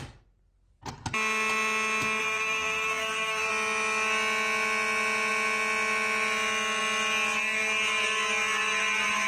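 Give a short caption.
A Simplex pull station is pulled with a short clack.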